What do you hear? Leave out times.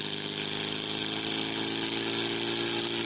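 Engine of a portable fire pump running hard while it pumps water through the attack hoses.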